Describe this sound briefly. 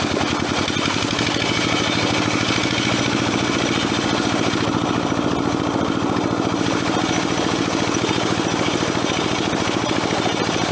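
Single-cylinder diesel engine of a two-wheel hand tractor running steadily under load while plowing a muddy rice paddy, with a fast, even beat of firing strokes.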